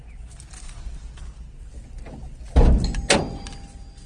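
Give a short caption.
Steel cab door of a Mahindra Bolero Pickup being handled.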